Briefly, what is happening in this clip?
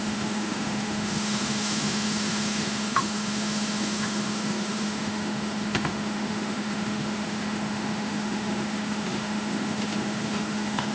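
Vegetables frying in an oiled pan, sizzling steadily over a constant low hum.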